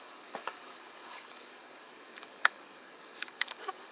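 A few sharp clicks and knocks of handling: one about half a second in, a louder single click about two and a half seconds in, and a quick run of clicks near the end.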